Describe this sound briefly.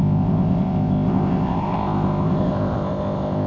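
Can-Am Outlander ATV engine running and revving as the quad approaches and passes close by.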